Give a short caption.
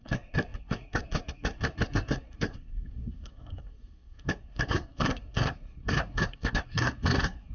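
Metal-on-metal clicking and clinking from a ball-joint press setup being worked by hand on a van's front axle: runs of rapid clicks.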